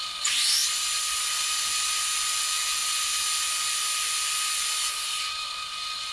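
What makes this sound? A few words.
lathe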